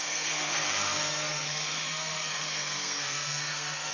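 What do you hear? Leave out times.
An angle grinder with a cutting disc spins up and cuts steadily into the sheet steel of a car body's rear wheel arch, throwing sparks. Its pitch and load shift as the disc bites.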